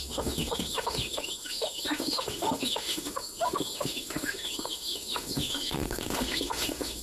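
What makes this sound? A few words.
chicken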